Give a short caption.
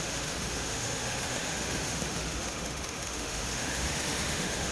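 Vehicle engine sound running steadily, its pitch wavering up and down like an engine being revved.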